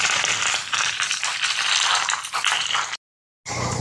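Dense crackling and rattling noise full of small clicks, cut off abruptly about three seconds in. After a brief silence a low hum takes over near the end.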